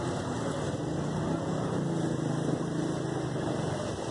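A motor engine running steadily, a low hum that rises and fades slightly, under a constant wash of street noise.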